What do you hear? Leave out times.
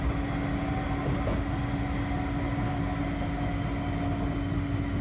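Interior running noise of a Bombardier Flexity 2 tram under way: a steady low rumble with a constant hum and occasional short clicks.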